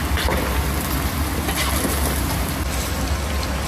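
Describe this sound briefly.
Meat and onions sizzling as they fry in a metal pot, stirred with a metal ladle that scrapes and knocks against the pan.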